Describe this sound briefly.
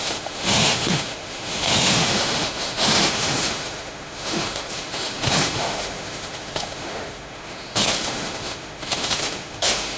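Dry, tangled wild rose canes and brush rustling and crackling as they are pulled apart and cut by hand, in irregular spells with a few sharper cracks.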